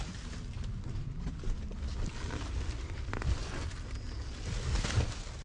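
Stuffed black plastic garbage bags rustling as they are shoved up into a box truck's cargo area, with a few knocks against the load and a low rumble.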